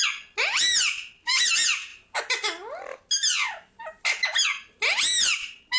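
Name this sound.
parakeet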